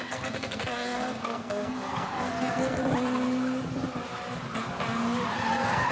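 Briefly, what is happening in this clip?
A car doing doughnuts in thick tyre smoke.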